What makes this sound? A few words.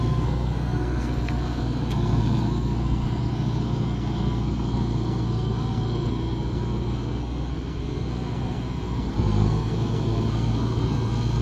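tractor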